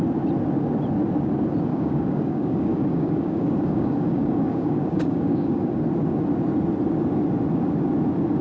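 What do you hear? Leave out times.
Steady cabin noise inside a Boeing 737-800 in flight: an even, unchanging rush of airflow and its CFM56 turbofan engines.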